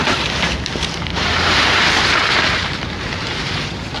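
Plastic bags and plastic wrap rustling and crinkling as hands dig through a dumpster's rubbish, with small crackles throughout and a louder stretch of rustling in the middle.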